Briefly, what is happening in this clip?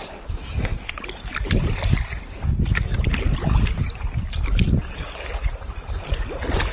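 Paddle strokes beside an inflatable canoe: the blade dipping and splashing in the water at an uneven pace, with wind rumbling on the microphone.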